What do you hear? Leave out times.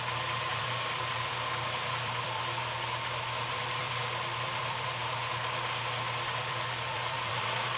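Car engine idling steadily, with a steady high whine over it, while an engine analyzer runs a power balance test that cuts out the cylinders one at a time. The owner judges it a very healthy engine.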